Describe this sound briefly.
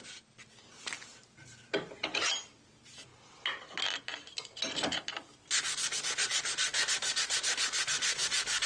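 Hand-sanding a wooden cleaver handle with a loose perforated sanding disc held in the fingers: fast back-and-forth scratchy rubbing strokes.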